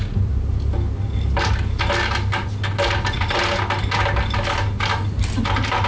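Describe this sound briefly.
Hazelnuts clattering into a glass blender jar: a few sharp clicks.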